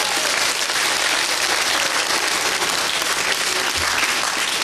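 Theatre audience applauding, dense and steady.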